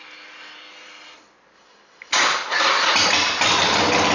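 2017 Harley-Davidson Superlow 1200T's 1200 cc Evolution V-twin with Vance & Hines pipes, started on the electric starter: it fires suddenly about two seconds in and settles into a louder steady run through the pipes a second later.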